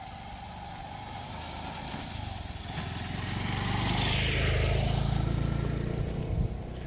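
Small motorcycle riding past along a muddy dirt road: its engine grows louder as it approaches, is loudest as it passes close about four and a half seconds in, then fades as it moves away.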